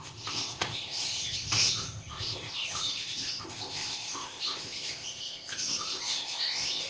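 Small birds chirping on and off in the background, over a faint steady low hum.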